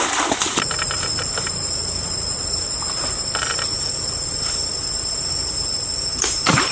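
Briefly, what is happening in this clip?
Homemade slingshot shots.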